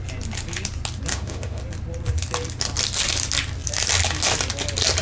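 Foil wrapper of a 2014 Bowman Chrome trading-card pack crinkling as it is torn open by hand, the crackling getting louder about two and a half seconds in.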